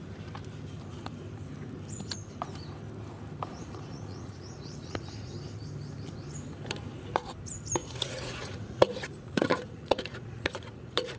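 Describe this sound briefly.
Fingers rubbing ghee around the inside of a metal pot to grease it, with irregular scraping and clinking of the metal vessel over a steady low hum.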